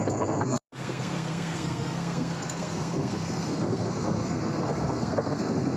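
Wind rushing over the microphone of a moving vehicle, with road noise and a low, steady engine hum. The sound cuts out for a moment about a second in.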